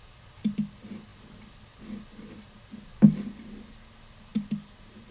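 Computer mouse clicking: a quick pair of clicks about a second in and another pair near the end, with a louder single thump a little after three seconds.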